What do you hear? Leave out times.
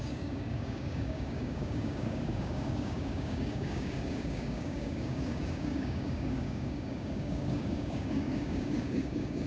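Freight train of autorack cars (enclosed multilevel car carriers) rolling past close by: a steady, unbroken rumble of steel wheels on the rails.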